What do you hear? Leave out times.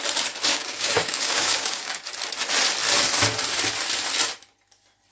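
Baking parchment crinkling and rustling as a baked cake layer on it is pulled out and slid onto a wooden board.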